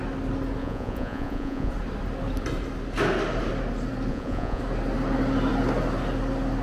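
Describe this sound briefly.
Steady low hum of an East Midlands Railway Class 170 Turbostar diesel multiple unit idling.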